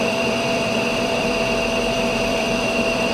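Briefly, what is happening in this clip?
Monarch engine lathe taking a heavy turning pass on a 1045 steel shaft at 10 thou a revolution: a steady machine hum with a high whine.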